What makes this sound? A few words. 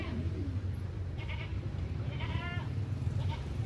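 goat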